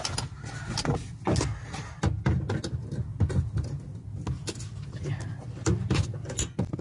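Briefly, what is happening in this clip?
Scattered metal clicks, rattles and knocks of an accelerator cable end and its lock being worked loose by hand from a truck's accelerator pedal arm and spring linkage, with a steady low hum underneath.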